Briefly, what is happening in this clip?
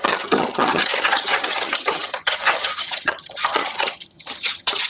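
Panini Optic football card pack wrappers crinkling and tearing as packs are ripped open by hand, with the cards handled and stacked, an irregular crackle throughout.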